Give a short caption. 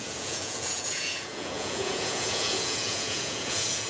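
Rail train's freight cars rolling past close by on a curve: a steady rumble and clatter of steel wheels on rail, with a thin high wheel squeal coming and going several times.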